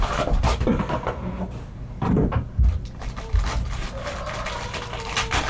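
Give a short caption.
Hand-handling noise: small cardboard card boxes being picked up, slid and set down on a wooden table, with scattered clicks and knocks.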